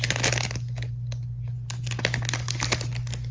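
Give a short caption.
Foil wrapper of a Pokémon card booster pack being torn open and crinkled in the hands.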